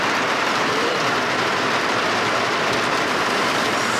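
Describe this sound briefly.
Heavy downpour: a steady, loud rush of rain, heard from inside a car.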